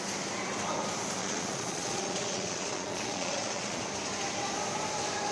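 Packing machine running steadily, a continuous, unchanging mechanical noise.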